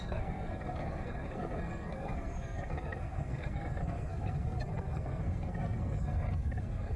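Garden-railway model train running along the track, a steady low engine-like rumble with no distinct beat.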